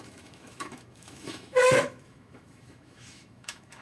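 Tools being handled and sorted: scattered light knocks and clinks, with one short, loud, high-pitched squeak-like tone about two seconds in.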